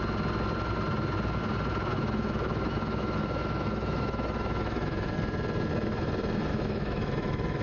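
Aérospatiale Gazelle helicopter's turbine and rotors running steadily in low flight, heard from inside the cabin, with a steady high whine over the noise.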